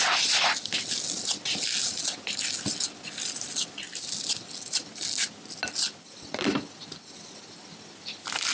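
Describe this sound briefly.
A silicone spatula stirring and scraping butter, powdered sugar and flour in a glass bowl.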